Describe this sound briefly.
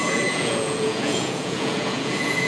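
R142 subway car running through a tunnel, heard from inside the car: a steady rumble of wheels and running gear, with thin, high wheel squeals that come and go over it.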